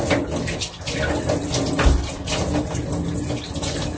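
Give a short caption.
Kitchen tap running into a sink.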